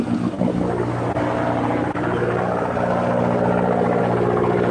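A fishing boat's engine running with a steady low drone.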